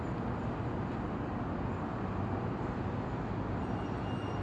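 Steady outdoor background rush, even and featureless, with no distinct events. A faint high tone sounds briefly about four seconds in.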